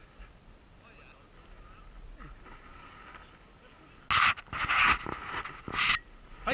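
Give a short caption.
Sled dogs panting as the husky team pulls the sled over snow.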